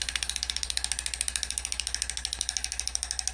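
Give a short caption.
Novatec D482 rear mountain-bike hub freewheeling: its freehub ratchets in a rapid, even run of clicks.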